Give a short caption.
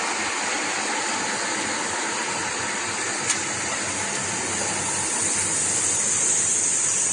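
TAFA wire-arc spray gun spraying metal onto a turning hydraulic screw shaft, a steady hiss of its atomising air.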